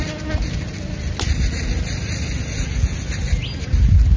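Wind buffeting the microphone outdoors: a low, rough rumble that swells into a stronger gust near the end, with a single faint click about one and a half seconds in.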